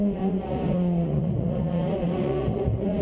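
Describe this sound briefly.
Touring car engine heard from inside the cockpit at race pace.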